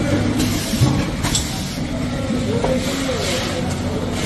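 Servo-driven horizontal pillow-pack wrapping machine running: a steady mechanical hum with recurring hissing swishes and a sharp click about one and a half seconds in.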